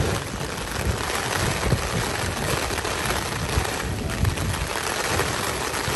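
Heavy rain and gusting wind beating on a camping tarp in a thunderstorm: a steady, dense hiss with a rumbling low end.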